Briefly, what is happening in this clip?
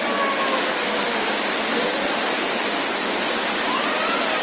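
Heavy rain pouring onto a flooded street and into standing water, a steady dense hiss.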